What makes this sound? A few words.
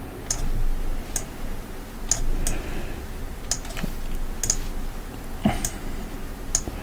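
computer mouse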